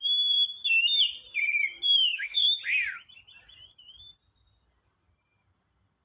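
Oriental magpie-robin singing a loud run of clear whistled phrases that glide up and down, trailing off into softer notes about three and a half seconds in.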